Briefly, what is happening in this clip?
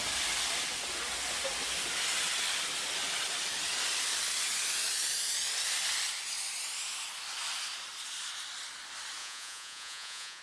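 Steam locomotive 46512, an Ivatt Class 2MT 2-6-0, letting off a loud, steady hiss of steam.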